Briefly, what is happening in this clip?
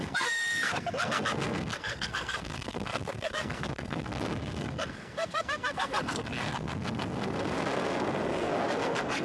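Two riders on a Slingshot reverse-bungee ride screaming and yelling through the launch and bounces.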